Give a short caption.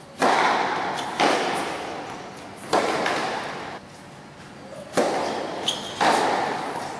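Tennis rally.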